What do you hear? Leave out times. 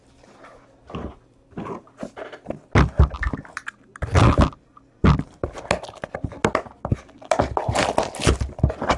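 Clear plastic shrink wrap crinkling and tearing as a trading card box is unwrapped, with scattered knocks and thuds of the cardboard box and card packs being handled on a table.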